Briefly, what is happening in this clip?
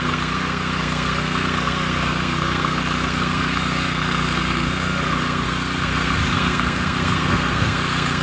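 Walk-behind tractor engine running steadily while ploughing.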